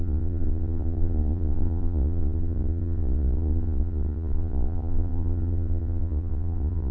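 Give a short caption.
Road traffic on a multi-lane road: cars passing now and then over a steady low rumble.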